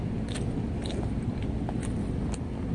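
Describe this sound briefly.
Close-miked mouth sounds of a person chewing soft layered cake topped with grated cheese.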